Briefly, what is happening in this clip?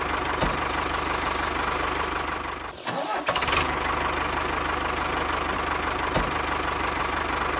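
Steady, engine-like running noise of a miniature model tractor.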